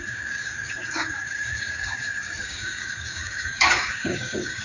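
Ground turkey, bean and tomato mixture sizzling faintly in a frying pan while a fork stirs it, scraping and clicking against the pan a few times, loudest a little under four seconds in.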